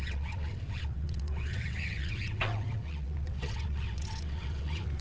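Steady low hum of a party boat's engine running, with faint background voices and small handling noises over it.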